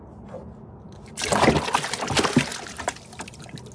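Water splashing in a cooler as a bluegill goes into it: a burst of splashes about one and a half seconds in, lasting over a second and then dying away.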